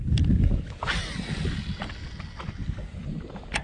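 Shimano Curado DC baitcasting reel's spool spinning freely and winding down with a rough, noisy sound, which the owner blames on bad bearings. A sharp click comes about three and a half seconds in.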